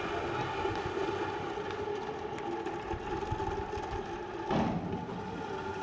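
Zip-line trolley rolling along its cable with a steady whirr, and one sharp bang about three-quarters of the way through.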